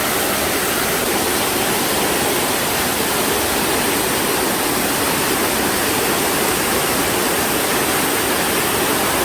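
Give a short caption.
Mountain stream rushing over rock ledges and small cascades: a steady, even rush of water.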